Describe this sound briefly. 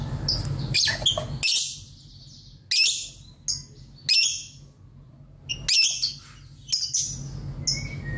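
A caged Fischer's lovebird calling.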